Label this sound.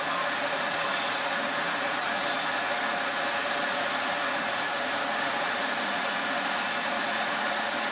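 CNC mill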